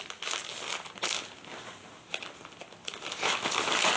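Clear plastic garment packaging crinkling off and on as hands open it and pull out a folded top.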